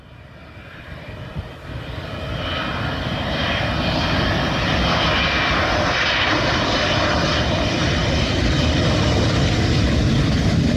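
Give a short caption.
KLM Boeing 777 twin-jet landing.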